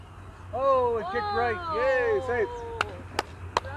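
A voice calling out in long, drawn-out, gliding tones just after a golf tee shot, then three sharp knocks about 0.4 s apart near the end.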